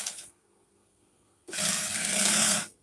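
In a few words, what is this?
sewing machine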